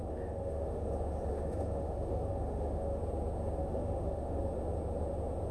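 Steady low rumble and hum inside a car's cabin, with nothing else happening.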